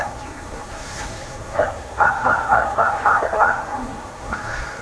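A dog barking faintly in short yaps, with a quick run of about six near the middle.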